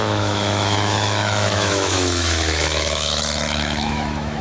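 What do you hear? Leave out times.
Single-engine aerobatic propeller biplane making a low pass.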